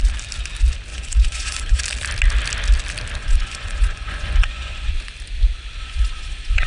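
Footsteps through deep powder snow, low thuds about twice a second, with gusty wind on the microphone. Three sharp clicks come about two seconds apart.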